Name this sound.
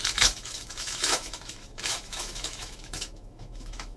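card pack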